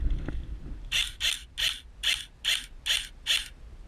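Airsoft gun fired seven times in quick succession, about two and a half shots a second, each a short sharp mechanical shot. A handling knock comes just before the shots.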